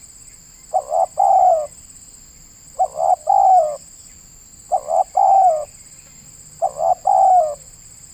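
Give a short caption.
Spotted dove cooing.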